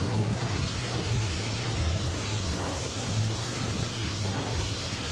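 Steam locomotive working at speed: a steady rushing roar with a low rumble underneath and no separate chuffs standing out.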